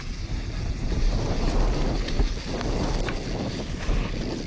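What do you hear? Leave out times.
Mountain bike running fast down a dirt trail: a heavy low rumble of wind buffeting the action camera's microphone, with tyres rolling over packed earth and dry leaves and frequent sharp rattles and knocks as the bike hits bumps.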